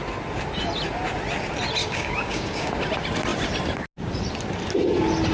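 Outdoor bird chorus: many short, scattered chirps from small birds. The sound drops out completely for a moment about three and a half seconds in, and a louder, low, short call follows near the end.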